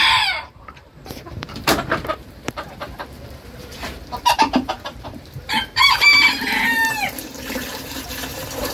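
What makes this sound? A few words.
rooster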